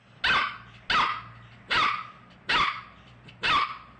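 A spitz-type puppy barking: five sharp barks, evenly spaced a little under a second apart.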